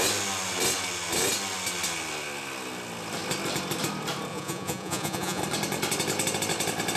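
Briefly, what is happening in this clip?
Yamaha RS100's two-stroke single-cylinder engine running through an aftermarket expansion-chamber exhaust, idling and revved in repeated quick throttle blips that each fall back to idle.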